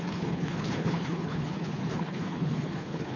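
Airbus A321 on its landing roll, heard from inside the cockpit: a steady noise of engines and wheels on the runway, with a single sharp knock about a second in.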